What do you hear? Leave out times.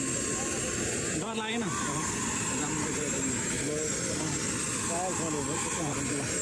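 Steady aircraft turbine engine noise with a thin high whine on the apron, with people's voices over it.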